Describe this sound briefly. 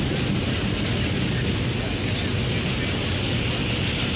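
Inboard MerCruiser 7.4 V8 of a Sea Ray Sundancer cruiser running steadily under way, a low even drone mixed with water wash and wind.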